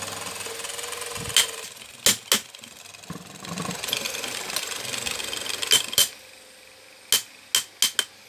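Stand fan's small electric motor running with a slight humming noise after its bushes were refitted, dying away about two seconds in. Then about ten sharp knocks and clicks in small clusters as the motor housing is handled and adjusted.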